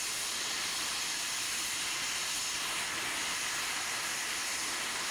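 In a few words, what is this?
steam locomotive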